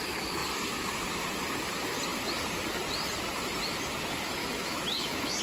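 Steady rushing of a rocky stream, with short bird chirps now and then and a few in quick succession near the end.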